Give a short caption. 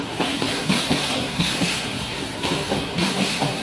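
Container freight train passing, its wagons' wheels clattering over the rail joints in a rapid, continuous clickety-clack over a steady rumble.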